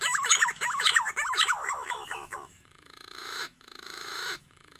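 Green pigeon (punai) call played as a bird-lure recording: a quick run of warbling whistled notes for about three seconds, then three rasping phrases that each swell louder, stopping abruptly near the end.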